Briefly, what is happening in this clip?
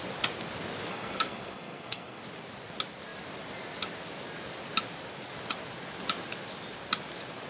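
Steady rushing of a river.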